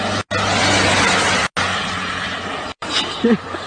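A van sliding past on a snowy road: a rush of road and vehicle noise, loudest for about a second soon after the start. The sound cuts out briefly three times. Near the end come a few short voiced exclamations.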